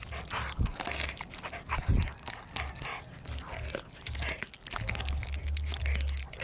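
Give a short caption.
Pitbull–German shepherd mix chewing a raw turkey neck: irregular crunches of bone and gristle and wet mouth sounds.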